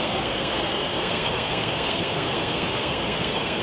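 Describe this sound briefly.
Water pouring over a low concrete weir into churning white water below: a steady, unbroken rush.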